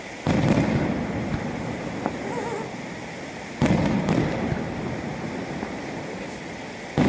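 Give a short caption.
Aerial firework shells bursting one after another.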